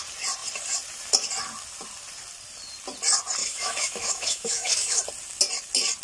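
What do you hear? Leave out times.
A spatula stirring and scraping thick chicken masala around a black iron kadai, with the sizzle of the gravy frying.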